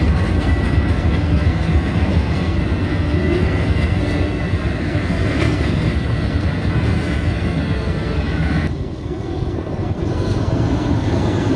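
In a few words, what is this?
train horn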